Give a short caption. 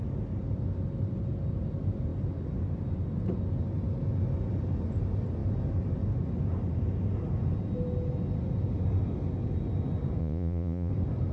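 Cabin noise of an Airbus A320-family twin-engine jet airliner taking off: the engines at takeoff power as the plane lifts off and climbs, a steady, deep rushing noise.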